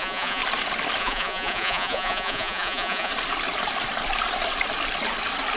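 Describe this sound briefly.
A small stream flowing, a quiet, steady, even rush of water with no change.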